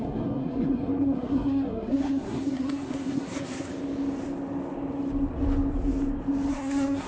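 Bass boat's motor running with a steady hum.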